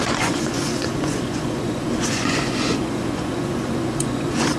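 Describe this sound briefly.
Hands handling a plastic Blu-ray case.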